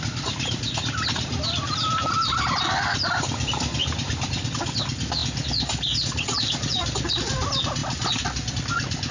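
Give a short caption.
Chickens and turkeys feeding together at a trough, with many short high peeps and clucks overlapping throughout and a steady low hum underneath.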